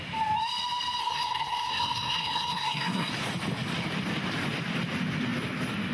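Steam locomotive's whistle blown once for about two and a half seconds, sliding up slightly in pitch as it starts, then the locomotive and its coaches passing close by with a loud rumble and wheel clatter.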